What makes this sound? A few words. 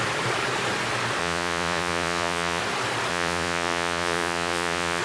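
water wheel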